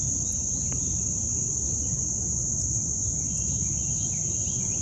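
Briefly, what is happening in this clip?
Daytime insect chorus: a steady, unbroken high-pitched drone of crickets or cicadas.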